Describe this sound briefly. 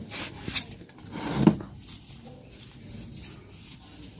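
A small hand tool scraping and digging through dry soil and dead leaves in a terracotta pot, with dry leaves and twigs rustling and crackling as they are handled and pulled off the plant.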